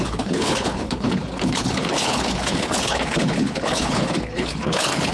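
A freshly landed halibut thrashing against the aluminum deck and fish box, making rapid, irregular slaps and thumps.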